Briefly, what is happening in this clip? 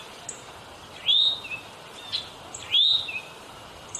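Male eastern towhee giving its alarm call.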